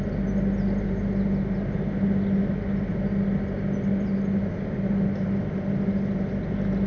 Biergarten, Tempelhofer Feld, Berlin - generator hum
the nearby Biergarten is powered by a diesel generator engine. checking the redundant sonic pattern by moving here and there. not exactly exiting, but since the beer garden seems to be established, it's sounds have become part of the soundscape at this spot, so.
(Sony PCM D50, DPA4060)